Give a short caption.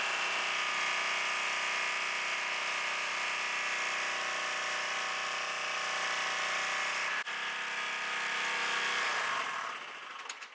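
Gas pressure washer's small engine running steadily.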